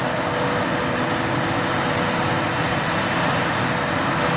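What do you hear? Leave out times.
Claas Jaguar 870 forage harvester chopping maize, with a tractor alongside: a loud, steady drone of engines and chopper.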